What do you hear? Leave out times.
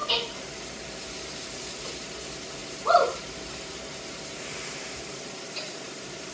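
Steady hiss and hum from black bean patties frying in a pan on a portable gas stove.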